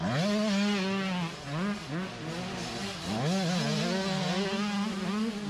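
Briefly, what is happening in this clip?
Dirt bike engines revving hard as youth riders race past, the pitch climbing and dropping with throttle and gear changes. More than one engine is often heard at once.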